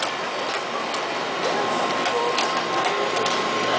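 Soda fountain dispensing into a cup: a steady hiss of pouring soda with a thin, steady hum, broken by several sharp clicks as the dispenser levers are pressed nozzle after nozzle.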